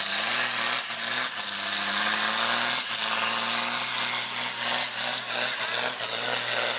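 Volvo BM farm tractor's diesel engine running flat out under heavy load as it drags a weight sled down a tractor-pull track. Its pitch holds nearly steady with slight dips, over a loud rushing noise.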